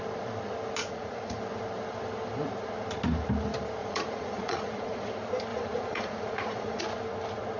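Kitchen utensils and containers being handled: a string of sharp clicks and knocks, with one heavier thump about a third of the way in, over a steady hum.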